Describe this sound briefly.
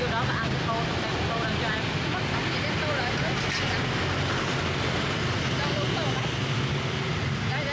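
Steady street traffic, a constant hum of passing motorbike and car engines, with indistinct voices of people talking nearby.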